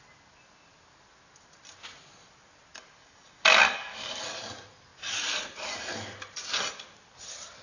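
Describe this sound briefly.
Steel scriber scratching lines into a marking-fluid-coated metal plate along a steel rule, in two runs of short scraping strokes with quiet pauses between.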